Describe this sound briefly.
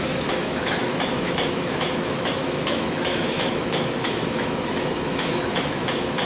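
Ride-on motorized cart rolling slowly across a concrete floor.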